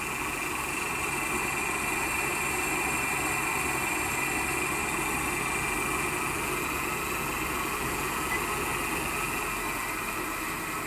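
Salvaged treadmill motor spinning a small Harbor Freight wood lathe's spindle through a belt at its top setting, about 2000 rpm. It runs unloaded at a steady speed, with a steady high whine over the hum.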